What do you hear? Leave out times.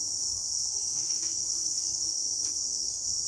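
Steady, high-pitched chorus of insects such as crickets or cicadas, unchanging throughout.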